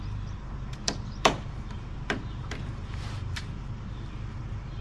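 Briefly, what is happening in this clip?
Scattered light knocks and taps from work on the boards of a wooden frame, over a steady low hum.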